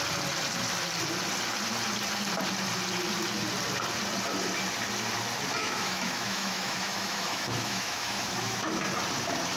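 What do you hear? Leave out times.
Rabbit meat and onions sizzling in a frying pan on a gas stove.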